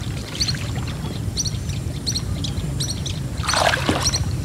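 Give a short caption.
Small birds chirping in quick pairs of high notes over and over, above a low steady rumble.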